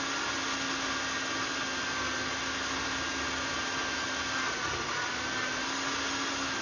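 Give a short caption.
Countertop blender with a glass jug blending fruit and milk into a smoothie. A few light clicks.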